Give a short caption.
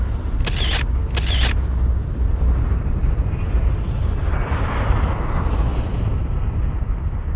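Tin can packed with about a thousand match heads burning.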